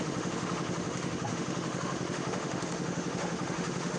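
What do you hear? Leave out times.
An engine running steadily at an even idle, with the light splashing of fish thrashing in a net in shallow water.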